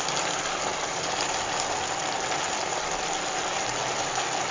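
Bitter gourd in kasundi gravy simmering in an uncovered wok, a steady bubbling sizzle.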